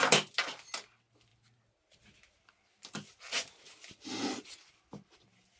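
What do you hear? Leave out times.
Gritty scraping and crunching of casting sand as a metal can used as a sprue cup is twisted and lifted off a sand mould and the sand around it is handled, in several short irregular bursts.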